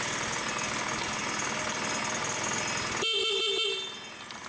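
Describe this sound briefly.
Honda Monkey mini bike's small single-cylinder engine idling steadily.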